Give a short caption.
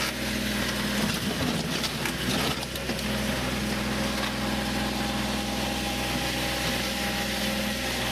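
Kubota tractor's diesel engine running steadily as its front-loader bucket presses down on plastic RC car bodies.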